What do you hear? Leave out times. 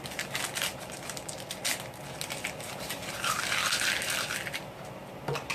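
Blue masking tape being peeled off a primed wooden mandolin and crumpled in the hands: faint, irregular crackling and crinkling.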